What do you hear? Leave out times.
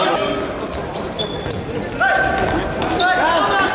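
Futsal match in a sports hall: players' shouts and a ball being kicked and bouncing on the hard floor, with the hall's echo.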